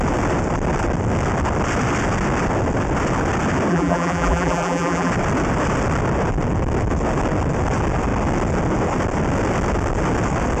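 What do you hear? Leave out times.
Steady, loud wind rushing over the microphone of a camera carried by an inline skater moving at speed on an asphalt track.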